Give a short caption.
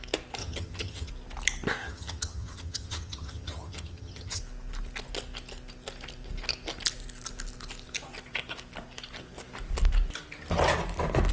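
Close-miked eating sounds: a person biting and chewing crispy fried chicken.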